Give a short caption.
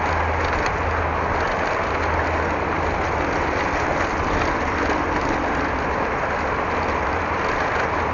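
Steady rolling noise of a bicycle ridden along a herringbone brick-paved path.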